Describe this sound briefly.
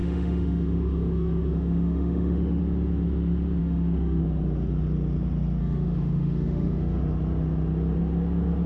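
Polaris RZR side-by-side's engine running at low revs at low road speed, its pitch falling and rising gently with the throttle.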